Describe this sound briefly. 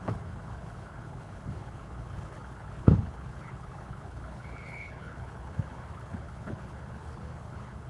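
Steady low rumble of a vehicle engine.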